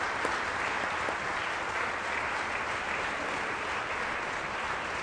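Audience applauding steadily, a dense even clapping from a full lecture hall.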